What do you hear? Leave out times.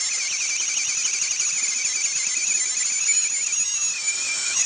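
Dremel rotary tool running at high speed, its 1.5 mm end mill cutting a car key blank as the key is guided through a copying jig.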